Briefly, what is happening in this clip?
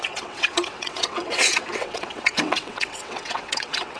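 People chewing raw octopus close to the microphone: wet mouth clicks and smacks that come at irregular intervals.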